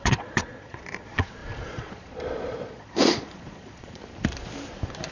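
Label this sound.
footsteps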